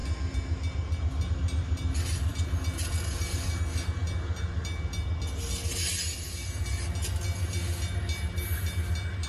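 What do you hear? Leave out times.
Amtrak passenger train rolling past at close range.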